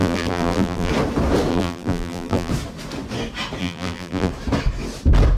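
Bedsheets and blankets rustling and thrashing as a person flails about on a bed and scrambles out of it. A heavy thump comes near the end, then a brief cry.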